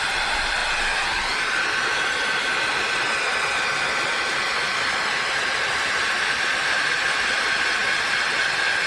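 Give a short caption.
Electric heat gun running steadily, its fan whining over the rush of air, as it shrinks the tubing of watertight heat-shrink butt connectors.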